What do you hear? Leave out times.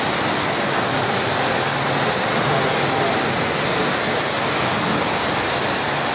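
High-pressure washer jet spraying water over a car body: a steady, even hiss.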